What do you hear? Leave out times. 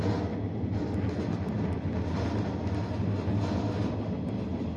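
Steady running noise of a 113 series electric train travelling along the line, heard inside the driver's cab: a continuous low hum with the rumble of wheels on the rails.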